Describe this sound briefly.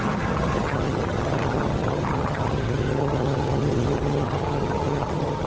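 Mercury 300XS outboard, a V6 two-stroke, pushing a bass boat at high speed: a loud, steady engine drone whose pitch shifts slightly now and then.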